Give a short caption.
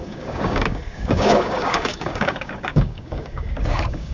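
Aboard a small open sailboat in light wind: scattered knocks and rustles of sail and lines as the spinnaker is set.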